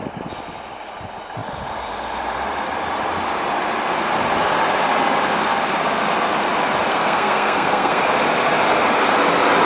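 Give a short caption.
Two coupled Class 156 diesel multiple units idling steadily.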